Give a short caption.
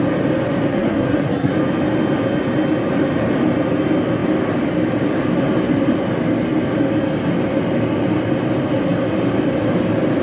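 Pet grooming dryer running steadily: a loud, even rush of blown air with motor hum, used to blow-dry a puppy's coat while it is brushed.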